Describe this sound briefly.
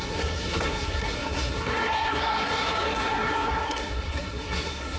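Passenger train running.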